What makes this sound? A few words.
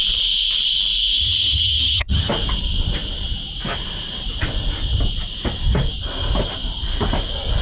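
insects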